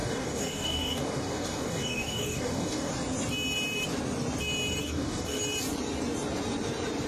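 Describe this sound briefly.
Steady drone of a mobile crane's engine and road noise heard inside the cab while driving at highway speed. Early on, a run of about six short, high-pitched tones.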